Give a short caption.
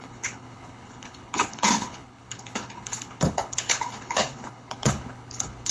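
Irregular clicks, taps and knocks of hard objects being handled and set down on a work surface, a few of them sharp, over a faint steady low hum.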